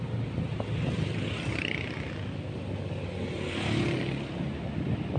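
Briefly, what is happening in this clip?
Small motorcycle's engine running while riding on a wet road, under a steady rush of wind on the microphone.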